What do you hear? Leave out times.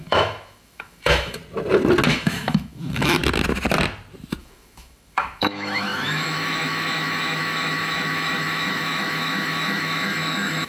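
Knocks and clatter of the lid being fitted onto an electric food processor's glass bowl.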